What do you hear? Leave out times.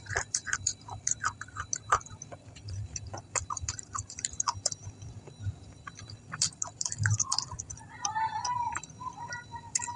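Close-miked chewing with the mouth closed.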